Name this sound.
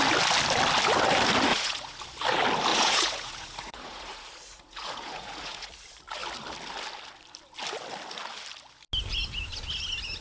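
canoe paddle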